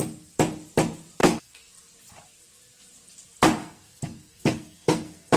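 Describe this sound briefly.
A hand-held stone pestle knocking on a stone grinding slab (shil-nora), pounding whole cinnamon and green cardamom.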